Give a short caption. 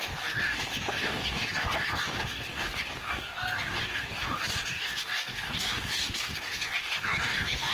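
A large flock of gulls calling constantly in short, squealing cries as they crowd around a hand offering food, over a steady low rumble of wind on the microphone.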